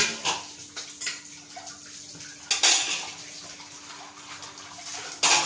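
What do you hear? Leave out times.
Pot of drumstick sambar boiling under its lid, bubbling and spluttering unevenly with a few louder flare-ups, over a steady low hum.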